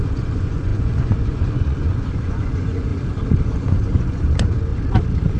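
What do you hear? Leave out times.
Steady low outdoor rumble.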